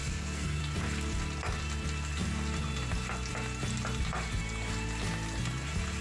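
Sliced carrots and onion sizzling in a wok as they are stir-fried with a wooden spatula, with the spatula knocking and scraping against the pan now and then.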